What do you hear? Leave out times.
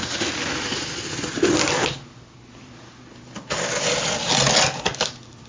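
Knife slitting the packing tape along the seam of a sealed cardboard box, a scratchy, scraping sound of blade through tape and cardboard.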